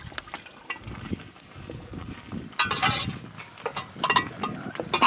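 Scattered clinks and scrapes of steel cooking plates, a spoon and a pot being stirred over a wood fire, with a louder scraping rustle about three seconds in and a run of sharp metallic clinks near the end.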